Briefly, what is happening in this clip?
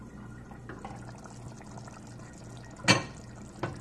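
Curry gravy simmering in a glass-ceramic casserole, under a steady low hum.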